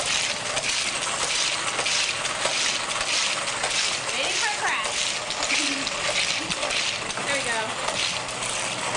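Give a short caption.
Battery-powered booster of a Hot Wheels Criss Cross Crash track set running, with die-cast cars rattling around the plastic figure-eight track.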